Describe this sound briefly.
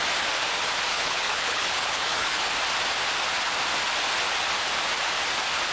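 Rocky mountain river rapids rushing.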